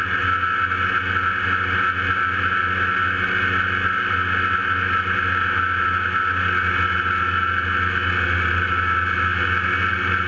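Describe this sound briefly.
Steady whine of a scratch-built tricopter's three electric motors and propellers in flight, recorded by the onboard camera.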